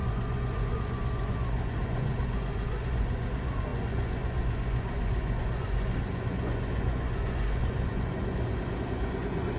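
Oliver 1755 tractor engine running at a low, steady speed as the tractor creeps slowly forward along a balance-beam ramp.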